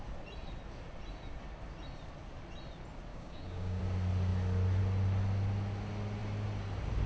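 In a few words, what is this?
car engine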